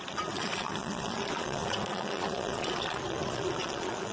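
A hand squishing and mixing raw chicken pieces in a wet yogurt-and-spice marinade in a steel bowl: continuous wet, sticky mixing sounds with small clicks. A faint low hum runs underneath.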